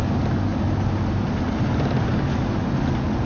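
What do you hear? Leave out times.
Steady engine hum and road noise of a coach, heard from inside the passenger cabin while it drives at speed.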